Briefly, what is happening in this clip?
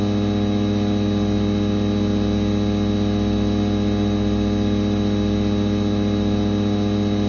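Steady electrical mains hum, a buzz with many overtones that does not change.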